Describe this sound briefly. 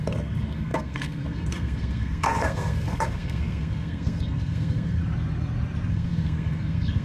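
Meat cleaver cutting raw pork on a round wooden chopping board, irregular knocks, with chickens clucking and small birds peeping in the background.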